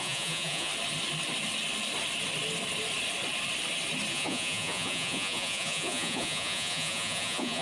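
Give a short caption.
Pork steaks sizzling steadily as they fry in oil in a pot, with a few light knocks from handling the pot and tongs.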